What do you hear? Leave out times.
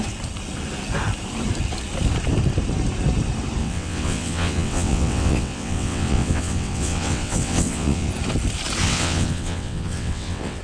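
Wind buffeting the microphone over the uneven rumble and rattle of a mountain bike riding down a steep dirt trail, with irregular knocks from bumps in the track.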